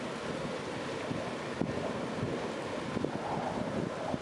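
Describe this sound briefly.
Heavy rain pouring down as a steady hiss.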